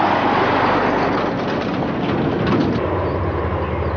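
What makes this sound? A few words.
truck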